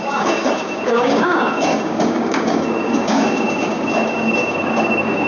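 Brief voices, then several sharp clicks and knocks as someone steps into an open lift car, over a steady high-pitched whine.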